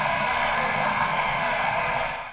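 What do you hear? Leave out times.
Four-wheel drive vehicle driving along a sandy track, picked up by a camera mounted outside on its bonnet.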